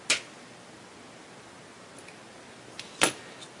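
A few sharp, light clicks of small metal modelling tools being handled on the workbench: one shortly after the start and two close together near the end.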